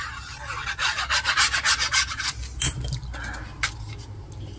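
Cardstock paper rubbing and sliding under the hands during gluing, with one sharp tap a little past two and a half seconds in.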